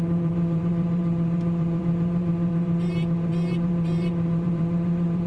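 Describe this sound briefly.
Combine harvester running while its unloading auger empties oats into a grain cart: a steady engine and auger hum.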